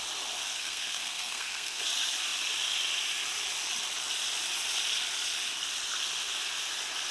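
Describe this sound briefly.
Salmon fillets shallow-frying in olive oil in a pan.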